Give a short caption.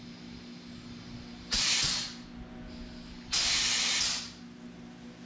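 Compressed air hissing from a compressor's tyre inflator into a fat bike inner tube, in bursts.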